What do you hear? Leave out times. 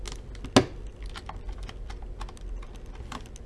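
Phillips screwdriver turning a screw out of a laptop's metal screen hinge: a run of small, irregular clicks and ticks.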